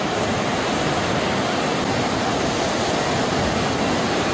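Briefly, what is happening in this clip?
Ocean surf breaking and washing up the beach, a steady rushing noise.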